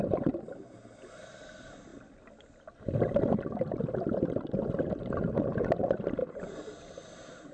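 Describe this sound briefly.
Underwater scuba breathing through a regulator.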